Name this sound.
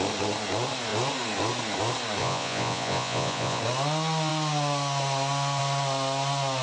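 chainsaw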